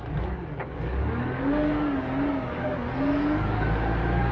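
JCB 3CX backhoe loader's diesel engine running and building up in revs, heard from the cab. Through the middle there is a wavering whine as the front loader's hydraulics lift the bucket, and the engine's hum steadies and grows louder near the end.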